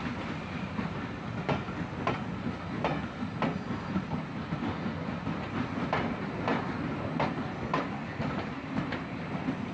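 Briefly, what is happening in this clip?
Steam locomotive pulling away.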